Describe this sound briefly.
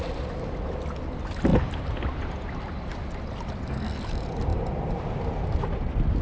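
Wind rumbling on the microphone over water and hull noises on a fishing kayak.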